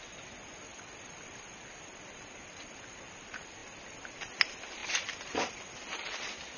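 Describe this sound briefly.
Steady, high-pitched drone of an insect chorus, unbroken throughout.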